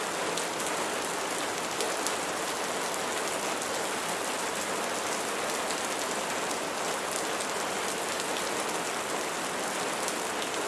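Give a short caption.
Steady rain falling, an even, dense patter of many small drops that holds constant throughout.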